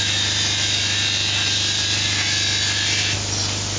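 Steady low electrical hum and buzz, with a faint high whine that stops about three seconds in.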